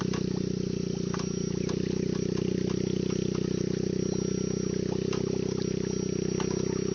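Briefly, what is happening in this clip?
A small boat motor running steadily at constant speed, a low, even drone with no change in pitch.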